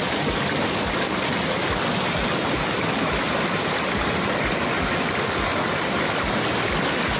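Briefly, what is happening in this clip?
Mountain river babbling over smooth bedrock ledges in small rapids: a steady rush of water with little splashes.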